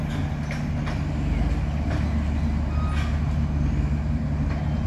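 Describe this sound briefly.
Diesel garbage truck running steadily.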